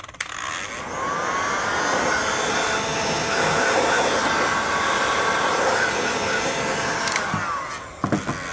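A SKIL heat gun's fan motor running, building up after a click at switch-on, holding steady with a faint whine, then winding down about seven and a half seconds in, followed by a few clicks. It is heating the plastic projector holders inside the headlight to soften them.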